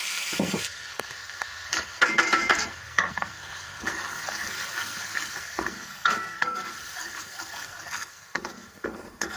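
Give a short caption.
Sliced onions and cumin seeds frying in oil in a wok, with a quiet sizzle and a steel ladle clinking and scraping against the pan.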